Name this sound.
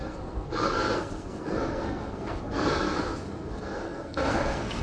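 breathing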